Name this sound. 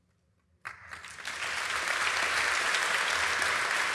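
applause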